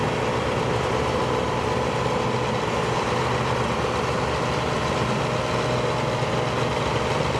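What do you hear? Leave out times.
New Holland 8060 combine harvester running steadily at work in barley, its engine and threshing machinery giving a constant drone while the unloading auger pours grain into a trailer.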